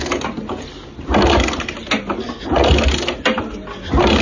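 Motorcycle being kick-started four times, about one kick every second and a half, each kick turning the engine over with a mechanical clatter but not catching. The bike has stood unused for a month through the snowy cold.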